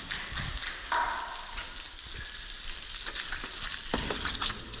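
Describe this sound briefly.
Water spraying and splashing onto a dog and the ground in a steady hiss.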